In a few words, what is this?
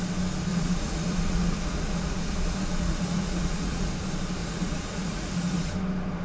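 spray gun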